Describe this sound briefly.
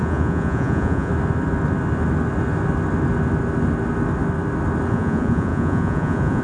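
Steady cabin drone of an Airbus A320-214 in flight, heard from a window seat beside the wing: the hum of its CFM56-5B turbofan engines, with a few steady tones over the even rush of airflow.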